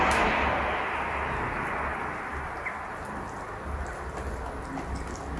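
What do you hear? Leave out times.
Balloon whisk beating runny cake batter of crushed Oreo cookies and milk in a glass bowl, a steady wet churning and slapping.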